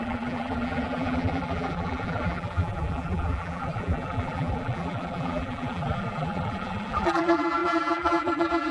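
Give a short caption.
Heavy trucks' diesel engines and tyres running as they drive past.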